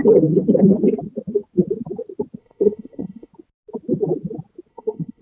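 Food processor running on a thick date and cacao mixture, a low rumbling that comes and goes in short irregular bursts as the dough has not yet formed a ball.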